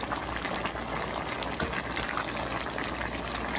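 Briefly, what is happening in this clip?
Fish and root vegetables in broth simmering in a wide metal pan, a steady bubbling with a few sharp clicks.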